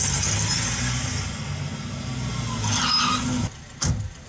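A motor vehicle's engine running steadily in the drama's soundtrack, with a low even hum that cuts off suddenly near the end. A single sharp knock follows.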